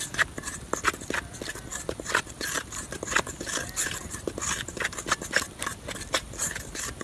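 Dry flour mix (flour, milk powder and salt) being stirred by hand in a metal bowl: an irregular run of soft scratching and scraping, several strokes a second.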